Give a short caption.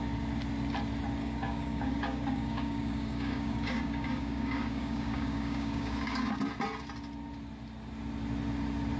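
A heavy engine idling steadily, with a few sharp knocks and clanks over it.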